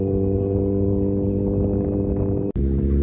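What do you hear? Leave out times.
Kawasaki Z900 inline-four with an SC-Project full exhaust running at steady cruising revs.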